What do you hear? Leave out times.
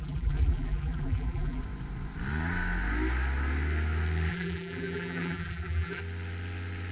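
Miniplane paramotor's Top 80 two-stroke single-cylinder engine and propeller running at high throttle, with the pitch jumping abruptly a few times.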